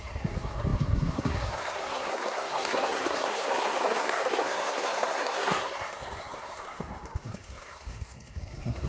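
Shallow stream water running and bubbling over stones, loudest for a few seconds in the middle. Wind rumbles on the microphone at the start and again near the end.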